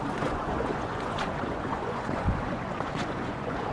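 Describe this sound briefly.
Footsteps through dry leaves and twigs on a streambank, with scattered snaps and knocks, over the steady sound of a small stream flowing.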